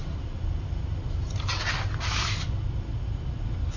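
Paper pages of a spiral-bound book being turned by hand: a soft swish about two seconds in and another near the end.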